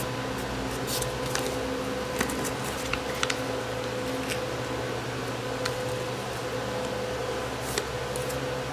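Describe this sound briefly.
A sheet of paper being folded and creased by hand: scattered short crinkles and scrapes as fingers press down the folds, over a steady low hum.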